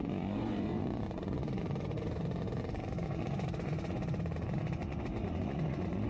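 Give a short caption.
2003 Yamaha YZ125's single-cylinder two-stroke engine being ridden, its pitch rising and falling with the throttle.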